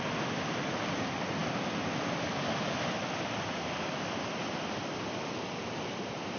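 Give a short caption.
Muddy floodwater rushing in a fast torrent: a steady, even rush of water.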